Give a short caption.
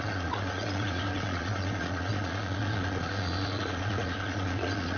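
A steady low mechanical hum.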